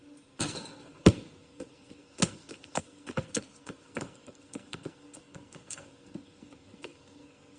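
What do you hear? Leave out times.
Basketball bouncing on pavement: an uneven string of sharp thuds, a few much louder than the rest, over a faint steady hum.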